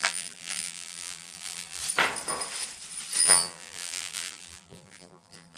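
A clear plastic parts bag crinkling while bolts are taken out and handled on a workbench, with four sharp clinks and knocks, the loudest about three seconds in.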